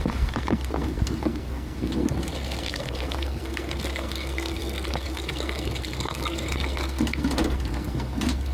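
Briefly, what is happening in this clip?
Opinel folding knife slicing an onion on a wooden cutting board: a rapid run of sharp knocks of the blade on the board.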